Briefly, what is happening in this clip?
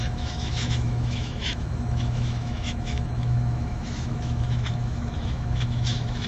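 Crochet hook working yarn through stitches: soft, irregular scratchy clicks and rubs of hook on yarn, over a steady low hum.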